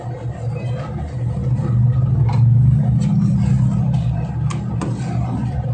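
Metal fork and spoon clicking and scraping in a pan of cream sauce, over a low rumble that swells about one and a half seconds in.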